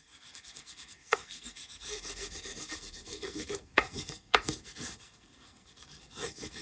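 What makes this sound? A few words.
crayon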